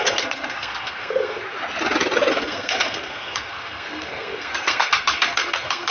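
Domestic pigeons cooing in low, soft bursts, then a quick run of sharp clicking taps near the end as a pigeon's beak pecks at grain in a bowl.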